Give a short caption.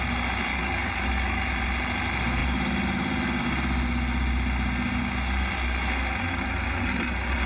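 Formula Vee's air-cooled Volkswagen flat-four engine running at low revs near idle as the car crawls along, loud and close to the onboard microphone.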